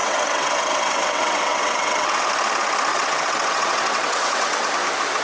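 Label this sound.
machine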